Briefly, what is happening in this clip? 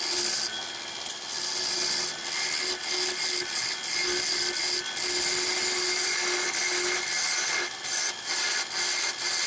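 A turning tool cuts the face of a large jacaranda bowl blank spinning on a wood lathe, making a steady hissing scrape as shavings come off.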